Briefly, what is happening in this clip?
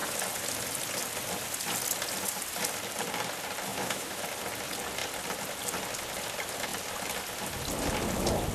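Rain falling steadily in a thunderstorm.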